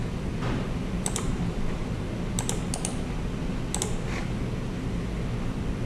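Computer mouse clicks, a handful of short sharp clicks spread through the moment, several in quick pairs like double-clicks, over a low steady background hum.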